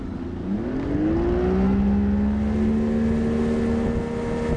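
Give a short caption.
Bass boat's outboard motor accelerating.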